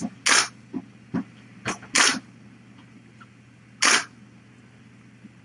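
Three loud short sharp clicks, about a second and a half to two seconds apart, with a few fainter clicks between them.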